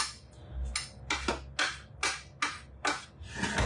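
Wooden spoon knocking and scraping against the stainless steel Thermomix bowl while stirring diced onion: a run of quick knocks, about two a second. The stirring checks that the food has not stuck to the bottom.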